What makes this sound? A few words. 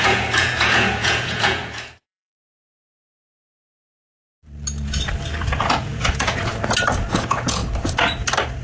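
hand tools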